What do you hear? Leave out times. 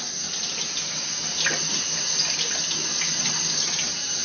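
Water running from a utility-sink faucet over cast-iron lathe change gears, rinsing off the mess from electrolysis rust removal.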